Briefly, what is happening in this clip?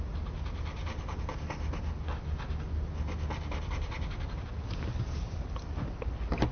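Graphic pen scratching back and forth on a paper tile in rapid short strokes, filling in a dark area with ink.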